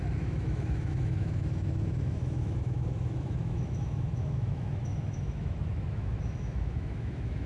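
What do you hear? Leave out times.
Steady low outdoor rumble.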